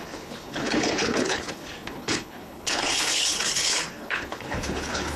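Metal cutlery clattering and clinking as a spoon is fetched from among the kitchen utensils. It comes in irregular bouts, with one sharp click about two and a half seconds in and the loudest, longest rattle around the third and fourth seconds.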